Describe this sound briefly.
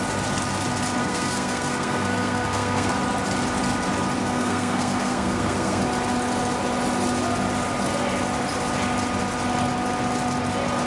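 Flake ice machine running: a steady mechanical hum with several constant whining tones over an even rushing noise.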